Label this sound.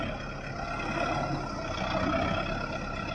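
tractor engine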